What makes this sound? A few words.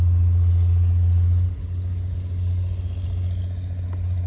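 rumble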